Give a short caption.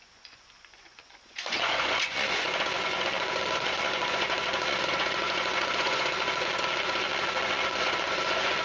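A few light knocks.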